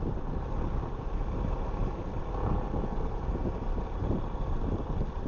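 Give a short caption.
Yamaha FZ25 motorcycle's single-cylinder engine running steadily at cruising speed, mixed with wind rushing over the camera microphone and road noise.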